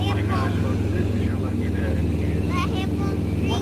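Tour boat's engine running steadily under way, a loud, low drone.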